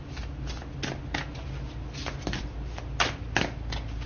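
A deck of tarot cards being shuffled by hand: an irregular string of short, soft card snaps and flicks, two louder ones a little past the middle.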